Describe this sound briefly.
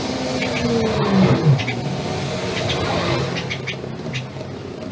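Street traffic passing outside: two vehicles go by, each swelling and fading.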